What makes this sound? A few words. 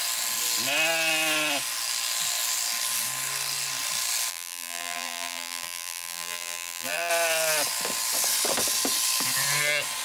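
sheep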